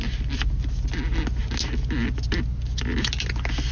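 Paper tear strip being peeled off an Apple Watch cardboard box, a papery crackling with two sharp snaps, one near the middle and one near the end, over a steady low hum.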